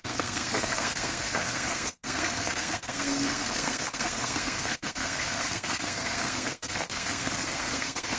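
Breaded chicken pieces frying in hot oil in a small pan, a steady sizzle. The sound cuts out for an instant a few times.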